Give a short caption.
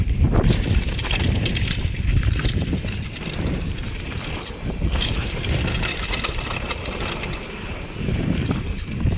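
2014 Giant Glory downhill mountain bike riding fast down a dirt trail: tyres rumbling over the ground, with frequent knocks and rattles from the bike over bumps, and wind on the microphone.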